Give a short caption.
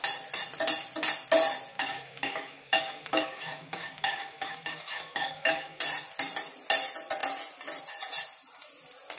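A metal spoon stirring and scraping chopped green chilies frying in oil in a stainless steel pan, in quick repeated strokes over a steady sizzle.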